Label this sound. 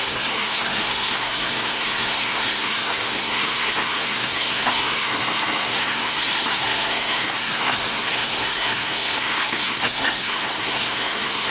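duckling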